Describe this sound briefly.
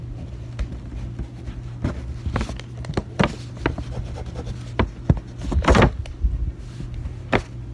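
Scattered clicks and knocks of desk work with markers and paper.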